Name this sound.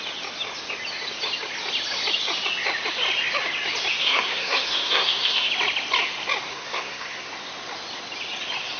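songbird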